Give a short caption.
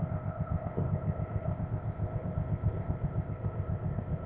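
Motorcycle engine settling to a steady idle.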